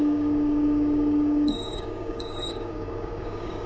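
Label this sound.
stepper motor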